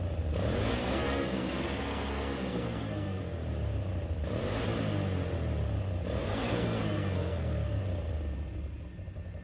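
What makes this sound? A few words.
ATV engine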